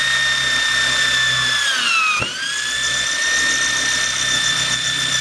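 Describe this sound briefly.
Electric drill boring into a particleboard desktop.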